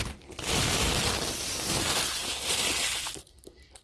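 Close-up crunching and crinkling as a burger with crispy chicken nuggets inside is bitten into while held in its paper wrapper. It stops suddenly about three seconds in.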